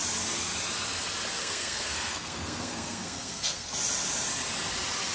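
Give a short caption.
Carpet-cleaning extraction wand pulled across carpet.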